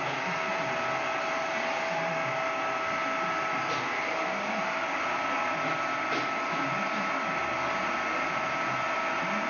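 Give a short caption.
Vacuum cleaner running steadily, a loud motor whine over a rushing noise.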